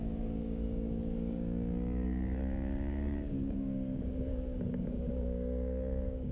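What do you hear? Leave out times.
Yamaha R3's 321 cc parallel-twin engine through an M4 Street Slayer exhaust with the baffle in, heard on the move. The engine note climbs under throttle and drops sharply at gear changes, several times over.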